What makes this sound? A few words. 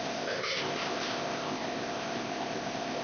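aluminium can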